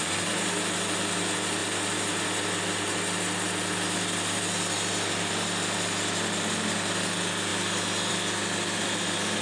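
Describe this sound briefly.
Wood-Mizer LT70 bandsaw sawmill running, its band blade sawing through a sassafras log, with a steady machine hum under the cutting.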